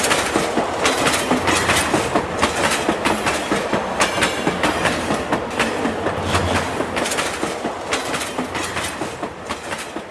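Passenger train rolling past on the line beside the alley, its wheels clacking over the rail joints over a steady rumble, fading as it moves away.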